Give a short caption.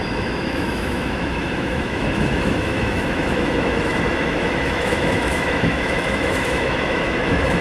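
Seoul Subway Line 8 train running through a tunnel, heard from inside the car.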